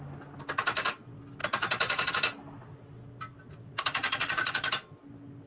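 Rapid metallic clicking in three bursts, roughly half a second to a second long each, about a dozen clicks a second, from pressed-steel toy-truck parts being worked at a bench vise.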